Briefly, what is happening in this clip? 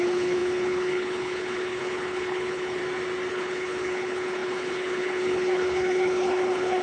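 Fantom Thunder 12-amp upright vacuum cleaner switched on.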